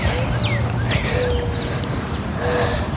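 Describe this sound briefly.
Hand-cupped hooting call: a person blowing into cupped hands, making several short, steady hoots of the same low pitch.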